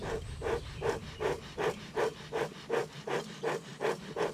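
Bee smoker bellows pumped in a steady rhythm, short airy puffs about three a second, fanning the burning pine-needle fuel to get a coal bed going.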